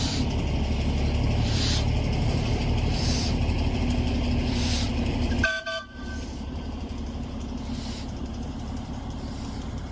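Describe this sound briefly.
0-6-4T Torch Lake steam locomotive working under steam.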